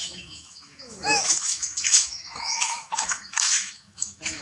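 Rustling and crunching in grass and dry leaves in short bursts, with a brief gliding animal call about a second in and one sharp click a little past the middle.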